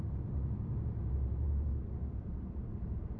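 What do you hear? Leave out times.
Lorry cab interior while driving.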